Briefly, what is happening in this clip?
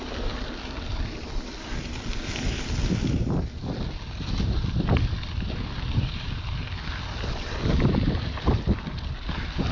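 Wind buffeting the microphone of a camera on a mountain bike riding fast over a dirt and gravel track, with frequent knocks and rattles as the bike jolts over bumps.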